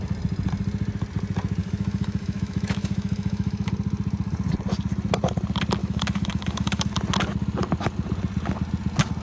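A small engine running steadily with a rapid low pulse, with irregular clicks and rattles over it in the second half.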